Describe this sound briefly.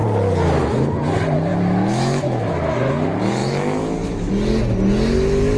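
GM LS V8 in a Nissan drift car, revving hard and rising and falling over and over as the throttle is worked through the drift.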